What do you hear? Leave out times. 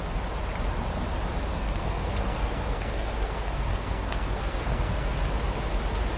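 Two Class 56 diesel locomotives, each with a Ruston-Paxman V16 engine, approaching through rain: a steady rumble under the hiss of rain.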